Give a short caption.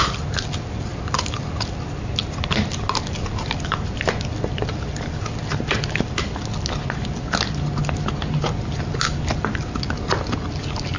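Pomsky puppy (Husky–Pomeranian cross) chewing a pork treat: irregular sharp crunches and clicks of teeth on the treat.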